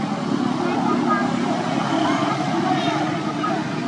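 Indistinct voices talking in the background over a steady low rumble.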